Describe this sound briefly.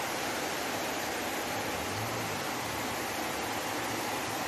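Heavy rain pouring down steadily, with runoff water streaming across the flooded ground.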